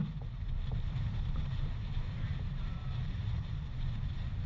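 Wind buffeting the microphone in a heavy, steady rumble, over the rush of water along the hull of a heeled sailboat under sail. A single sharp thump comes just after the start.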